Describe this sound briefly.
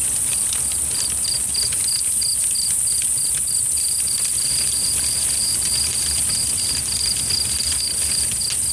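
Night ambience: a cricket chirping in a steady pulsed trill over a high insect drone, with scattered sharp clicks and a low steady rumble.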